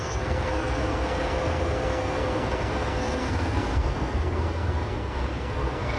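Big Bud HN360 tractor's diesel engine running steadily, a deep rumble with a faint steady whine above it that fades out about halfway through.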